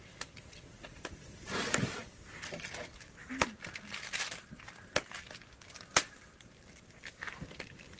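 Small plastic instant-ramen seasoning packets crinkling and being torn open by gloved hands, with scattered rustles and a few sharp ticks.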